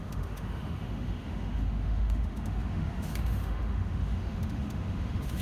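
Steady low rumble of street traffic, with a few faint clicks.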